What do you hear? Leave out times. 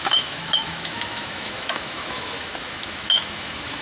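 Oil sizzling in a hot carbon-steel wok as chopped aromatics are stir-fried, with a metal ladle scraping and clinking against the pan.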